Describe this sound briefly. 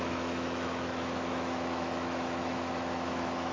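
Small private plane's engine and propeller in flight, heard from inside the cabin as a loud, steady drone with an even hum over rushing air.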